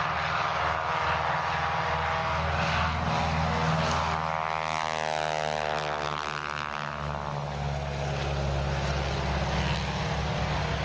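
Two Boeing Stearman biplanes' radial engines at full takeoff power, propellers running loud and steady. The engine pitch falls between about four and seven seconds in as the pair passes by on the takeoff run.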